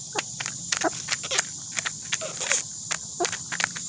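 Hens pecking pellets from a red plastic feeder: quick, irregular sharp taps of beaks striking the plastic and the feed, several a second.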